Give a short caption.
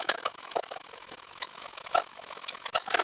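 Irregular clicks, scratches and crackles of a thin plastic cup being worked at with a small tool, the tool cutting into its upturned base.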